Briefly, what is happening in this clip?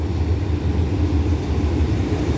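Hitachi diesel-electric locomotive 4519 pulling in slowly, its low engine drone growing steadily louder as it draws up and passes close by.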